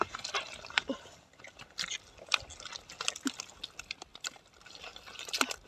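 Gloved hands digging and scooping damp clay mud: scattered small squelches and clicks, a few louder ones about a second in, around two seconds in and near the end.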